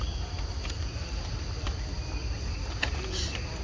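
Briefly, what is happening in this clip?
Steady high insect drone over a low steady rumble.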